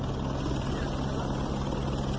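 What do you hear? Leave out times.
Loud, steady engine drone with a constant low hum and a wash of noise, unbroken throughout.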